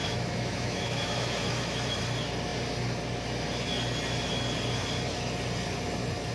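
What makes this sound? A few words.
table saw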